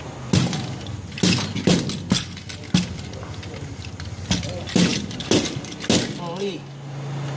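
Small wooden hand palanquin, held by two men, knocking sharply on the table about nine times at irregular intervals as it taps out characters in spirit-writing divination.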